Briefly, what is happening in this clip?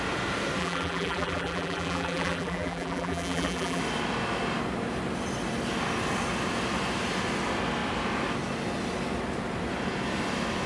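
Spinning buffing wheel on a polishing machine running steadily, with a rasping hiss that swells each time a kitchen knife blade is pressed against it and fades as it is lifted off, in about five passes.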